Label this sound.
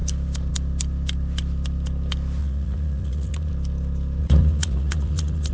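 fuse tapping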